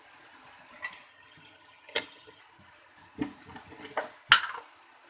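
Metal cookware knocking and clinking on the stove as a pan and the oil bottle are handled: about five sharp knocks, the loudest near the end, over a faint steady hiss.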